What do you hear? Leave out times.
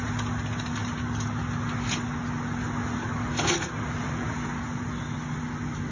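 A large engine idling steadily, a low rumble with a constant hum, from the flatbed tow truck carrying the car. A few faint clicks sound over it at scattered moments.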